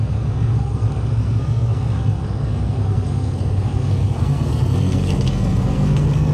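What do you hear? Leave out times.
Sports car engines idling and rolling slowly, a deep steady rumble.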